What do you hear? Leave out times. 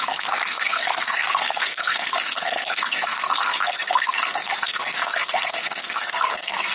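Water trickling and splashing steadily: a constant hiss of running water dotted with many small drips and splashes.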